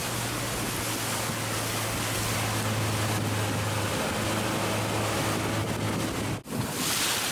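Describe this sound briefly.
An engine running steadily under heavy wind noise on the microphone.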